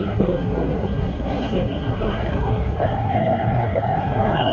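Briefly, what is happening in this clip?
A siren in a fast yelp.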